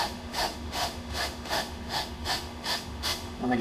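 Palette knife scraping oil paint across a stretched canvas in short repeated strokes, about two a second.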